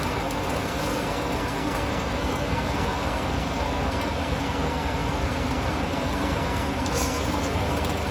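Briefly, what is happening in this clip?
Fried rice being stir-fried in a nonstick wok: a plastic spatula scrapes and taps against the pan over a steady hiss and hum.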